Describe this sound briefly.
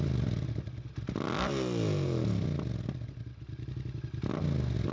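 Yamaha Tracer 7's 689 cc parallel-twin breathing through a MIVV Speed Edge full exhaust.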